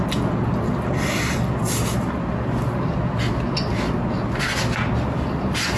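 Eating noodles: chewing, with a wooden fork stirring and scraping in a paper cup of ramen. Short soft rustles and scrapes come every second or so, and a sharper click about four and a half seconds in, over a steady low background hum.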